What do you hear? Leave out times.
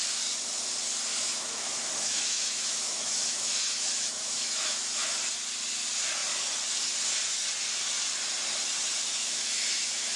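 Densin high-pressure washer jet spraying water onto metal grating: a steady hiss of spray, its texture shifting a little as the jet moves over the bars, over a steady low hum.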